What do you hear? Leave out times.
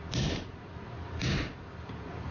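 Hammer blows on a handled top tool set on a red-hot wrought iron bar over the anvil, each a sharp metallic strike with a brief ring.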